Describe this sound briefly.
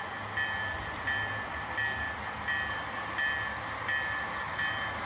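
HO-scale model diesel train passing close by.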